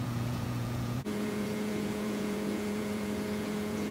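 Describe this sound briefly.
A low, steady electrical hum with no other sound.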